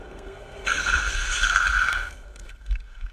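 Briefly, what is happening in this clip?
Skateboard wheels rolling fast on asphalt with wind on the microphone.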